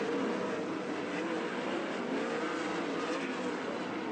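Several 410 sprint cars' 410-cubic-inch V8 engines racing together in a steady, blended engine noise, their pitches rising and falling slightly as the cars lap the dirt oval.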